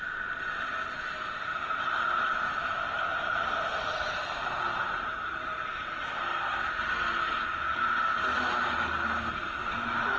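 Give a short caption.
Steady hum of road traffic and riding noise while cycling beside a busy road, swelling louder a few times as cars pass alongside.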